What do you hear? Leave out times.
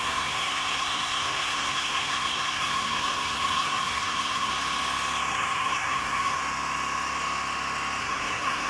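An engine running steadily, with a thin, constant whine over it.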